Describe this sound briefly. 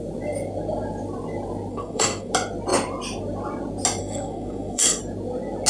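A knife clinking and tapping against a plate while a cake is cut into slices: a handful of faint, irregular metallic clicks.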